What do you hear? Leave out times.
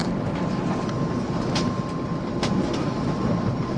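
Jet airliner cabin noise during final approach and landing.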